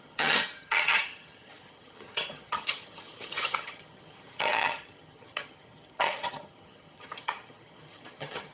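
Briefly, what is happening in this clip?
Kitchen utensils and dishes clinking and clattering: a long, irregular series of sharp knocks and clinks.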